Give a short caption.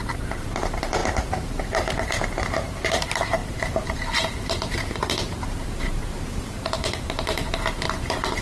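Fingertips and nails tapping and scratching on a hard plastic Dasani water bottle, making quick, irregular light clicks and crinkles close to the microphone.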